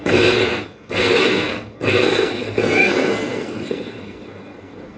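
Morphy Richards Aero mixer grinder pulsed three times in short bursts, coarsely grinding soaked lentils with spices into a batter. The motor winds down slowly after the third, longest burst.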